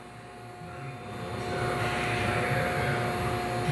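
Multicam 1000 Series CNC router running, with a steady mechanical whine. The sound swells to a louder, hissier level about a second or two in and then holds steady.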